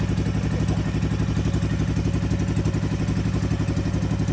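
Motorized outrigger boat (bangka) engine running steadily at constant speed, with a fast, even chugging.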